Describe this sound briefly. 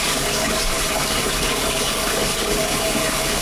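Wooden spoon stirring a thin glutinous rice paste in a plastic basin: a steady, watery swishing with a few clicks of the spoon.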